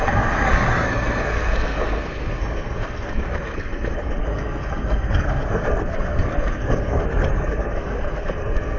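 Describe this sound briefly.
Wind buffeting the microphone over the steady rumble of a harness-racing sulky rolling over the dirt track behind a trotting horse.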